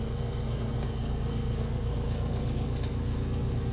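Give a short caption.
Steady engine drone running at an even idle.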